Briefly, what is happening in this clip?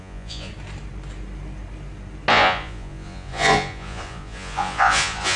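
Kitchen items being handled and set down on a countertop: a series of short knocks and clatters after a quiet start.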